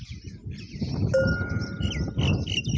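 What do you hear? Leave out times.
A livestock bell clanking on and off, each stroke a single clear ringing tone that fades, over irregular low rumbling noise. Small birds chirp throughout.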